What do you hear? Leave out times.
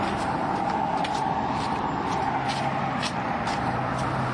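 Steady road traffic noise from cars passing close by on the roadway.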